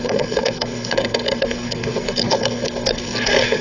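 Small irregular crackles and ticks as a hot soldering iron melts solder and paste flux into the board's vias, the flux spitting at the tip, over a steady low hum.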